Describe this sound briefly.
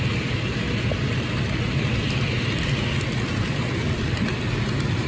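Model trains running on a layout: a steady low hum with an even hiss over it.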